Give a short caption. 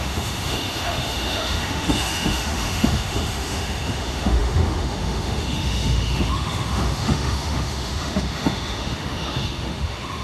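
Narrow-gauge passenger carriages rolling over the track and away, wheels clicking over the rail joints with some high wheel squeal on the curve. The sound fades slowly as the train draws off.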